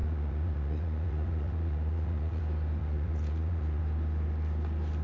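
Steady low mechanical drone, like an engine running without change.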